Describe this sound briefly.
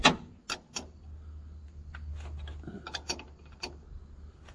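Socket ratchet wrench clicking in short irregular runs as bolts are turned in.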